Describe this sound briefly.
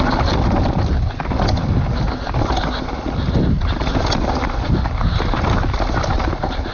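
Mountain bike riding fast down a dirt downhill trail: steady rushing wind on the microphone and tyre noise, broken by many short clattering knocks from the bike over bumps.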